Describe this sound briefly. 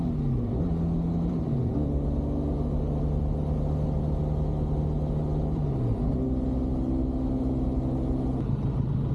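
Benelli 502C's 500 cc parallel-twin engine running steadily at low revs.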